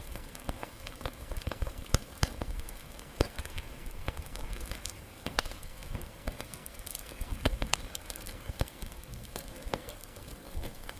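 Bonfire crackling, with many small irregular snaps and pops over a low rumble.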